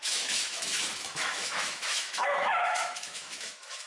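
Two dogs playing on a hardwood floor: a steady run of quick clicks and scuffles from their paws, with one loud bark about two and a half seconds in.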